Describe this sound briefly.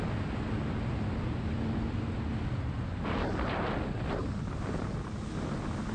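Sea-Doo Fish Pro personal watercraft running under way: its 155 hp engine and jet drive hum steadily under wind rushing over the microphone and water hissing along the hull.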